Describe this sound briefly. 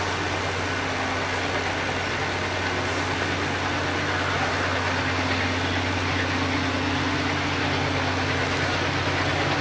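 Two diesel locomotives hauling a container freight train, their engines a steady low drone that grows steadily louder as the train approaches.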